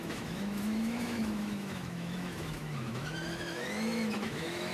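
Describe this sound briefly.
Rallycross car's engine heard from inside the cockpit at racing speed, its pitch climbing through the revs and dropping again many times with gear changes and lifts for corners, ending in a long steady climb. Tyre and gravel noise runs underneath.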